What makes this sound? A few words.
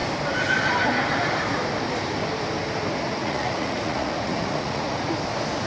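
horse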